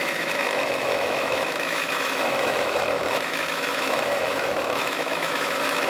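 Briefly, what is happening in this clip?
Scroll saw running, its blade reciprocating up and down as it cuts grille openings in a wooden board, a loud steady buzz.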